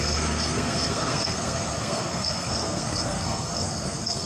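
A cricket chirping: short high chirps repeating at an even rhythm, a few a second, over a faint low background rumble.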